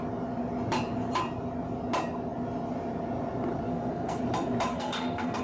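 Stand mixer motor running with a steady hum while its beater turns through flour in a steel bowl, broken by irregular sharp knocks and clacks as cubes of cold butter are dropped in and struck.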